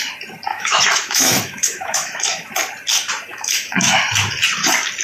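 Close-miked wet eating sounds of braised pork knuckle: chewing, slurping and lip smacks in irregular bursts as the soft, saucy skin and meat are bitten and pulled apart.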